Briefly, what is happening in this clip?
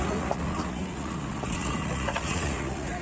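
Roadside traffic with passing vehicles and a couple of short horn toots.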